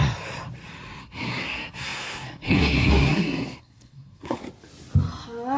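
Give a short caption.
A person breathing hard and gasping in several loud bursts, with a couple of sharp knocks of movement close to the microphone.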